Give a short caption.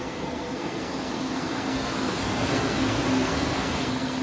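EF65 electric locomotive hauling a container freight train of Koki wagons past the platform.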